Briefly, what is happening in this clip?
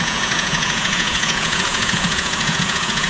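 A miniature live-steam tank locomotive hauling a ride-on passenger car along a ground-level track, heard from the car: a steady, loud running rumble and clatter of wheels on the rails.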